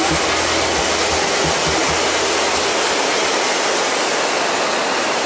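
Steady cabin noise of a C-130 transport aircraft: an even hiss with a faint low rumble that fades out about halfway through.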